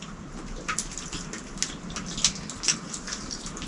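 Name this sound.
chewing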